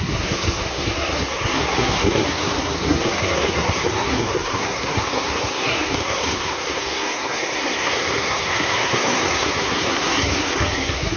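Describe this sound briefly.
Ocean surf washing over rocks and into tide pools, with wind buffeting the microphone.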